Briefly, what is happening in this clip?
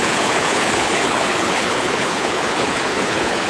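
A river in flood after heavy rain, its fast, swollen water rushing steadily.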